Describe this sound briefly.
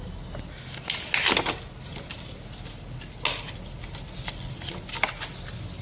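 Scattered sharp clicks, snips and short rustles of hand work at a coil winder: scissors cutting a sheet of insulating material and the wound bobbin being handled.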